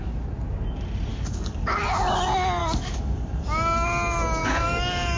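Two cats squaring off: a short harsh hiss about two seconds in, then a long, wavering yowl, a caterwaul, from the orange-and-white cat lasting about two seconds.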